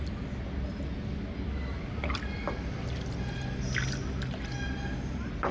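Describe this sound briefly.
Water splashing and dripping as a hand rinses out a granite stone mortar.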